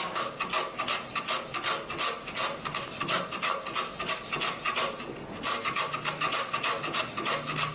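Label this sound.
hand plane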